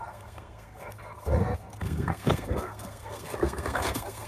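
Six-month-old Great Dane puppies play-wrestling: dog vocal sounds and scuffling in irregular bursts, starting about one and a half seconds in.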